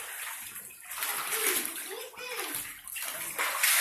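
Pool water splashing and sloshing continuously as a child paddles through it in an inflatable swim vest.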